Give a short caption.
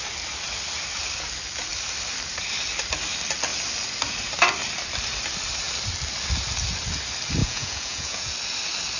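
Ground beef sizzling on a hot Blackstone flat-top griddle as a smash burger is pressed flat under a stainless spatula and bench scraper.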